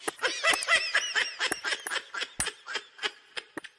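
Repeated short honking calls of fowl, with a few sharp knocks in between.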